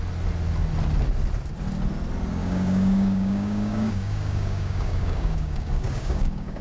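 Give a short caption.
Turbocharged VW Baja Beetle engine, heard loud from inside the cabin, revving up and down over and over as the car is driven hard over rough offroad ground.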